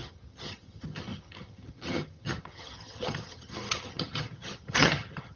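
Cloth rustling with small clicks and knocks as a roller-shade spring unit is worked out of its tube under a cloth. About four and a half seconds in comes a sharper snap, the spring releasing its wound-up tension.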